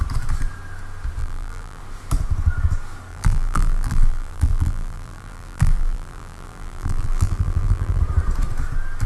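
Typing on a computer keyboard: keystrokes come in short, irregular runs separated by brief pauses.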